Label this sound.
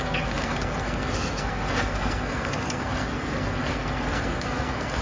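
strapping tool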